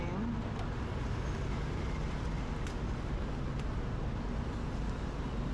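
Steady background rumble of street traffic, with a brief voice right at the start and a single sharp click about two and a half seconds in.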